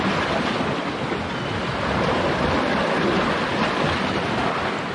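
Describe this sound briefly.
Sea surf washing against shoreline rocks, a steady rush of waves that swells and eases, with some wind on the microphone.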